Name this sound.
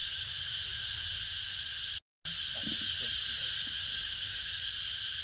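insects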